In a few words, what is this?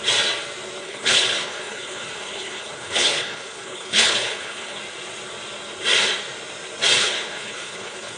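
steam exhaust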